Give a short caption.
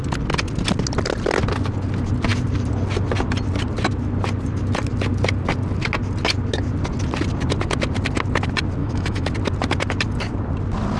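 Kitchen food-prep sounds.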